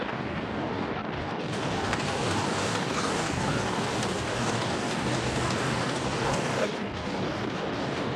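Steady rushing of wind buffeting the microphone, mixed with falling rain.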